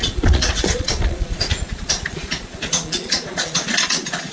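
Scattered light clicks and knocks at an irregular pace, with a couple of dull thumps in the first second or so.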